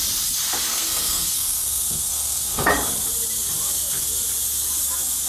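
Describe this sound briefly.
Steady hiss of steam in the cab of an 1899 Porter 0-4-0 steam locomotive, with a few sharp knocks from the cab fittings.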